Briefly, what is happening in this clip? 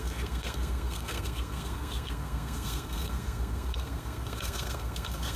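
Clear plastic dust bin and mesh filter of a cordless vacuum being handled and fitted together: scattered light plastic clicks and scrapes.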